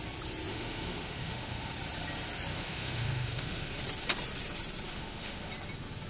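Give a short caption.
Road traffic.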